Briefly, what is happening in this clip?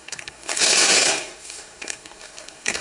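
Ryobi cordless drill-driver driving screws into a wooden keyboard-stand panel, run in five short bursts.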